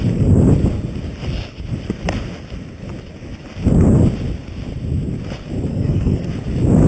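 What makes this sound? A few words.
skiing wind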